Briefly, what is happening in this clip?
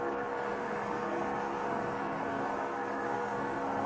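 Steady electrical hum with several fixed tones over a faint hiss, unchanging throughout.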